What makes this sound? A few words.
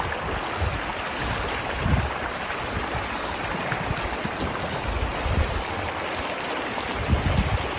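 creek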